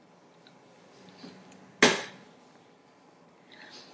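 Mostly quiet kitchen room sound, broken about two seconds in by a single sharp, loud thump that dies away within half a second.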